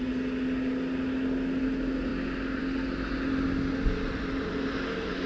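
A motor vehicle's engine running steadily, a constant hum over a hiss. One short low thump comes about four seconds in.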